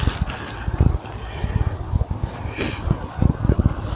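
Irregular soft low thumps and knocks from a hand-held camera being moved about, with a brief hiss about three seconds in.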